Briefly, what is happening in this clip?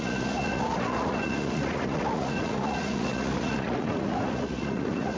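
A fire hose stream spraying water onto a burning load of scrap metal in open-top railcars: a steady rushing noise over the constant hum of an engine running.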